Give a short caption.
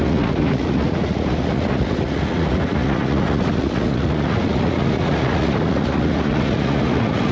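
Honda CB1300SB's inline-four engine running at cruising speed, heard faintly under heavy wind rushing over the microphone while riding. The engine note holds mostly steady.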